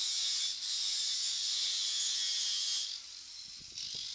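Welding arc sizzling as a Hitbox inverter welder lays a short weld on a metal flower pot stand; the arc breaks briefly just under a second in and stops about three seconds in. A few low knocks follow near the end.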